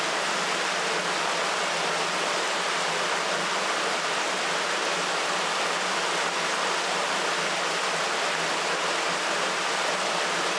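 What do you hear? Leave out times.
Water rushing steadily through a sewer.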